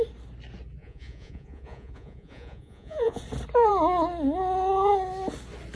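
A dog whining: a short falling whine at the start, a long wavering whine lasting nearly two seconds about three and a half seconds in, and a brief whine near the end.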